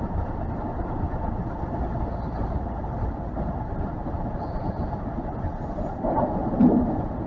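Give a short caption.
Kintetsu electric train running on rails, heard from inside the car: a continuous rumble of wheels on track.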